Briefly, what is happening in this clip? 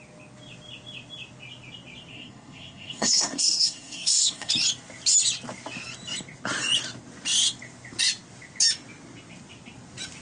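A gopher snake seizing and constricting a rat in a plastic tub.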